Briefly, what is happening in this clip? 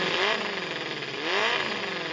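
Miniature inline four-cylinder four-stroke gasoline engine running steadily on pump gas.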